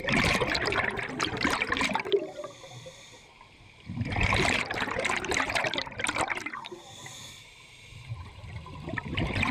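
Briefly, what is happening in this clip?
Scuba regulator exhaling underwater.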